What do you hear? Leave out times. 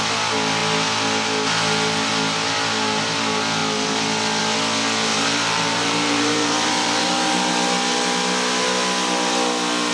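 Small-block Chevy V8 in a 4x4 pickup pulling a weighted sled at full throttle.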